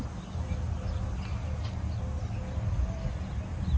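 Outdoor ambience: a steady low rumble with faint bird chirps.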